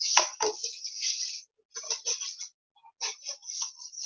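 Paper cups and plastic straws being handled: short bursts of scraping and crinkling as a straw is pushed through holes punched near a paper cup's rim, with a couple of light knocks about half a second in.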